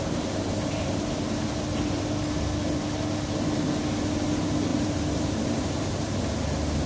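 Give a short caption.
Automatic carpet washing machine running: its motors hum and water sprays while the rotating brush discs scrub a rug. The sound is a steady whirring noise.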